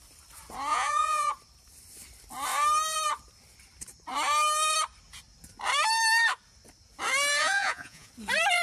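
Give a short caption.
A chicken calling over and over.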